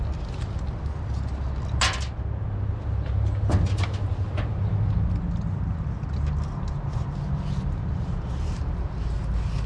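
A steady low rumble runs under a few sharp knocks and clacks, the loudest about one and a half and three and a half seconds in, as a fish is handled and cut with a fillet knife on a stainless steel table.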